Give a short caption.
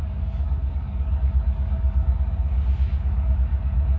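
Low, steady rumble of an approaching freight train's diesel locomotives, with a few faint clicks scattered through it.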